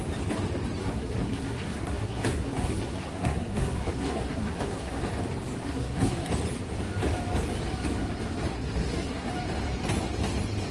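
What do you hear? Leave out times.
Long freight train of container wagons rolling past with a steady rumble and the clatter of its wheels on the rails.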